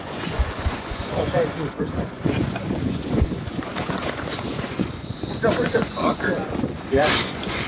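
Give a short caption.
Indistinct voices of people talking in the background.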